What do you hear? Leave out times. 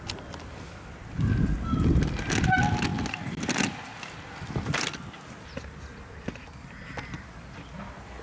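Kick scooter wheels rolling.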